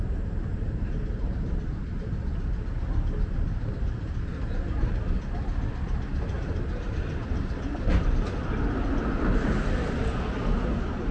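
Moving walkway running with a steady low mechanical rumble, with a single sharp clack about eight seconds in.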